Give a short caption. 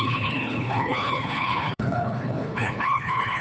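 Many roosters crowing over one another without pause, mixed with chickens clucking, from a barn full of caged poultry.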